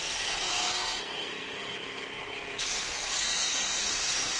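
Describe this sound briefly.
Sawmill saw cutting timber into railway sleepers: a steady rasping noise.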